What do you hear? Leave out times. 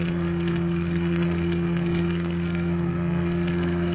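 Bajaj Pulsar motorcycle's single-cylinder engine running under way at a steady pitch, with wind and road noise rushing past.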